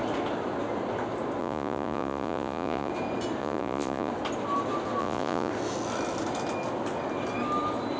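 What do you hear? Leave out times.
JR Yamanote Line electric commuter train running on the track.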